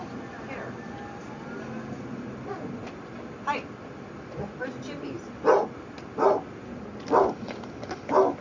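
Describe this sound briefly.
A toddler's short high-pitched vocal sounds.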